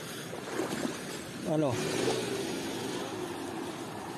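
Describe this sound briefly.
Shallow river running over stones, a steady rush of water.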